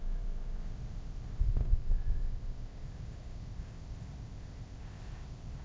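Low, steady rumbling room tone with no speech, broken by one light tap about one and a half seconds in.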